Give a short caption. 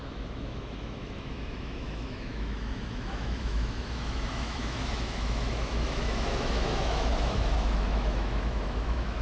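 Road traffic on a wet street with a steady low rumble of wind on the microphone.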